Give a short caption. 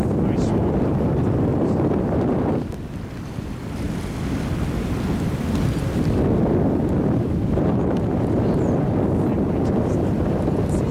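Wind buffeting the microphone.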